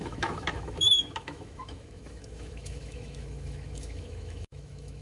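Rubber exercise band and spear shaft being handled: a few clicks and squeaks, the loudest a short high squeak about a second in.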